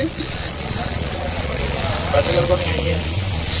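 A low, steady engine rumble, as of a motor vehicle running close by, with faint voices in the background.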